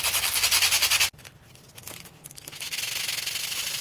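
Pink foam buffer block rubbed quickly back and forth over long acrylic nail tips, a fast run of scratchy strokes that cuts off suddenly a little over a second in. After a pause the buffing resumes as a quieter, steadier rasp.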